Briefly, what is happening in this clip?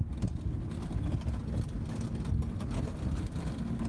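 Loaded hand trolley's hard wheels rolling over asphalt: a steady, loud low rumble with a constant hum and small rattles.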